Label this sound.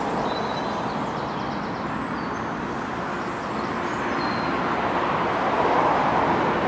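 ambient noise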